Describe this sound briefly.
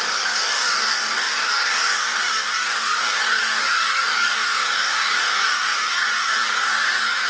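Hand-held hair dryer running on its low speed setting, a steady rush of air with a thin whine, blown over freshly poured epoxy-and-filler mix to draw out surface bubbles. Its sound shifts abruptly a few times.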